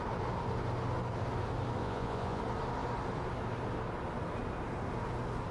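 Steady city street traffic noise with the continuous hum of a running vehicle engine, the hum easing off about two-thirds of the way through.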